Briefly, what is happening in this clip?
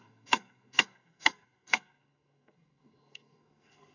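Hammer driving nails into a wooden pole frame, one nail at each end of a crosspiece.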